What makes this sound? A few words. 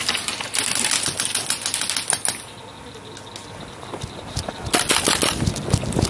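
airsoft gun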